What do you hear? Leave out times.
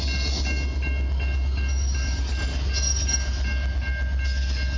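VIA Rail passenger train passing close by, pulled and pushed by F40PH diesel locomotives.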